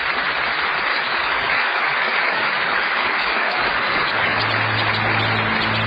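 Large theatre audience applauding steadily. About two-thirds of the way through, a low steady tone comes in beneath the clapping.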